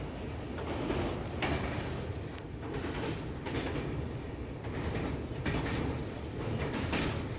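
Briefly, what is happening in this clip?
Passenger train running across a steel truss bridge, a steady heavy rumble of wheels on rails with a few scattered clacks, heard through an open coach door.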